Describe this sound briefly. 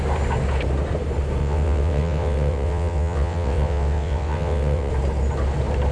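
Heavy earthmoving machinery's diesel engine running with a steady low rumble.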